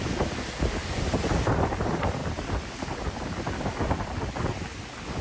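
Storm surf crashing and churning against a rocky shore, with strong tropical-storm wind gusting and buffeting the microphone. The surge is loudest about one and a half seconds in.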